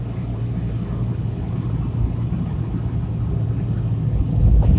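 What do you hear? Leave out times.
Car engine hum and tyre rumble heard from inside the cabin while driving down a mountain road.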